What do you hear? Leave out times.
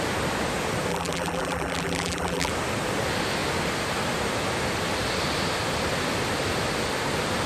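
Thi Lo Su waterfall, a large multi-tiered falls, rushing steadily: an even hiss of falling water at a constant level.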